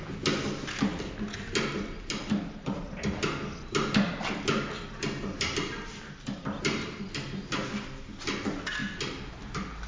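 Irregular sharp knocks and clicks, a few a second, thinning out and getting quieter over the last few seconds, with a low rumble coming in near the end.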